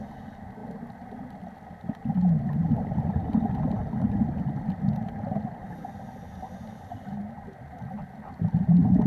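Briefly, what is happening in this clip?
Scuba diver breathing through a regulator underwater.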